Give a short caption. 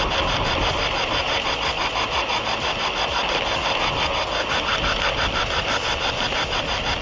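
G-scale model locomotive's electric motor and gear drive running steadily along the garden track, heard close up from the moving train, with a rapid, even ticking and a steady high whine.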